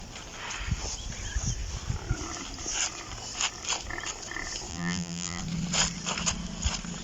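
African elephant giving a low, steady rumble that starts a little past the middle and carries on to the end, over scattered soft scuffs and clicks of movement on the dirt road.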